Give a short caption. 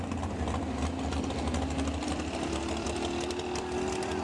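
Pulling truck's engine running hard under load.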